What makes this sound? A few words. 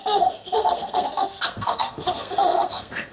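baby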